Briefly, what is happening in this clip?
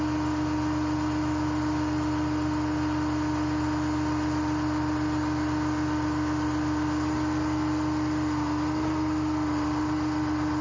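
Gradall telescoping-boom excavator running steadily while it digs, a constant mechanical drone over a low engine rumble. The pitch sags slightly a few times as the hydraulics take load moving the boom and bucket.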